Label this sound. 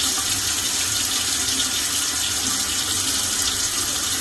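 water tap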